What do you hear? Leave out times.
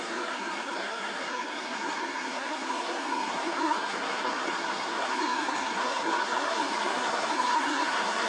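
Engines of heavily loaded light trucks working steadily as they pass.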